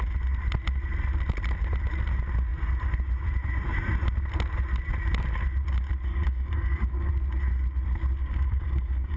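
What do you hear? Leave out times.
Wind buffeting the microphone of a camera on a descending mountain bike's handlebars: a steady low rumble, with dense rattling and clicking from the bike jolting over a rough dirt trail.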